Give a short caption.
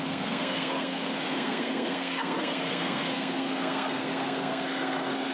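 Corded electric 2200 PSI pressure washer running steadily, its motor and pump giving a steady hum under the hiss of the high-pressure water spray hitting the ATV.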